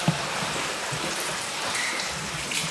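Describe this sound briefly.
Water running and splashing in a ceramic washbasin as gloved hands scrub and wring cloth under the tap.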